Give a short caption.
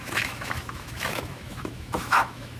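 Tear-away embroidery stabilizer being torn and picked away from the stitching on the back of a fabric face mask.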